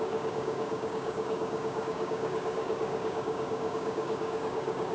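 Cabin sound of a Hino Blue Ribbon II QPG-KV234N3 diesel city bus standing still: the engine idling with a steady, even hum.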